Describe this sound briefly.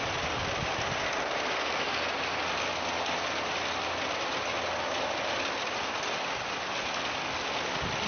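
Steady rain, an even hiss of drops falling on leaves and ground, with water streaming off a roof edge. A faint low rumble comes and goes a few times underneath.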